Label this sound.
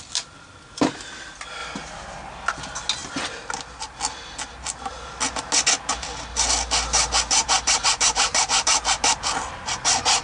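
saw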